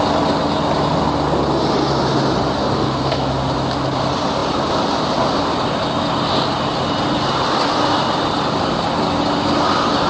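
Large engine running steadily with a low hum and a broad hiss, typical of a mobile crane's diesel engine holding a load.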